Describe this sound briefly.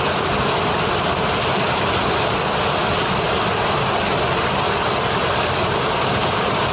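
Waterfall rushing steadily over rocks.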